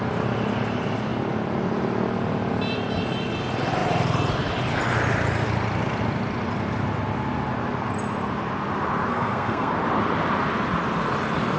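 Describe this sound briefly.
Street traffic, mostly motorbikes, running and passing by continuously, with several louder passes as vehicles go by close.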